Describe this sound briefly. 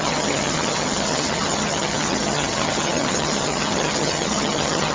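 Tall waterfall and the white-water cascade beneath it: a steady, unbroken roar of falling and rushing water.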